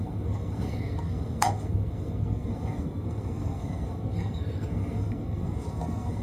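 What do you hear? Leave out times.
Translucent plastic pet cone collar rustling and scraping on a rug as a cat pushes into it, with a few sharp light clicks over a steady low room hum.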